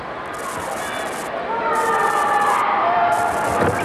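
Basketball crowd in a gym, a steady din of many voices that swells with scattered shouts about halfway through.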